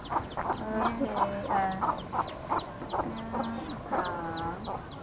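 Chickens clucking, with a steady run of short, high, falling peeps about three or four a second.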